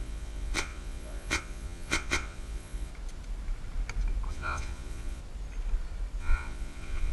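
Four sharp paintball marker shots, the last two close together.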